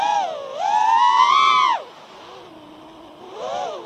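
FPV quadcopter's brushless motors (iFlight XING 2208 1800KV on 6S) whining, the pitch swelling and falling with the throttle. A short rise at the start is followed by a longer, higher climb that cuts off sharply about one and a half seconds in. The motors drop to a low whine, then give another quick burst near the end.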